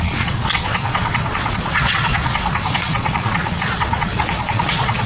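Long-tailed macaque chewing a small piece of food: a run of faint, quick, wet clicks, several a second.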